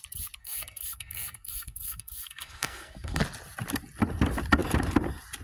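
Aerosol bug spray can hissing faintly. About two and a half seconds in, rustling, knocks and thumps of the phone being handled and swung about take over.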